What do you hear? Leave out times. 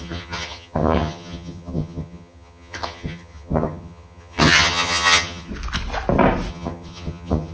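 A deck of tarot cards being shuffled by hand.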